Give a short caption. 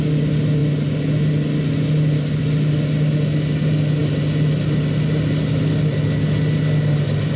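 New Holland CX8080 combine harvester running steadily while cutting barley: a steady low drone from the engine and threshing machinery, with a thin high whine on top.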